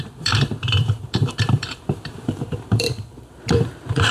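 Irregular metal clicks, knocks and rubbing as a motorcycle engine's finned cylinder barrel is handled over the piston, connecting rod and studs. Sharp knocks come about two and a half and three and a half seconds in.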